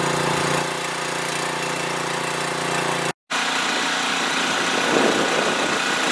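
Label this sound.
petrol engine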